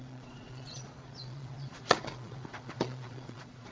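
Tennis ball being hit in a rally, with a racquet strung in Babolat RPM Hurricane polyester string under play-test: a sharp pock a little over one and a half seconds in, the loudest, then two lighter pocks (a bounce or the far racquet) about a second later. A steady low hum runs underneath.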